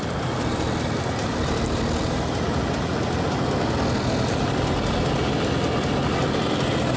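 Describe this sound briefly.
John Deere 5305 tractor's three-cylinder diesel engine running under load while it drives a rotavator through wet, puddled mud, with the tiller churning the soil.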